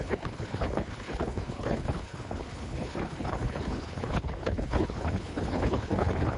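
Wind buffeting the microphone aboard a moving passenger ship, in uneven gusts, over the rush of the boat moving through the water.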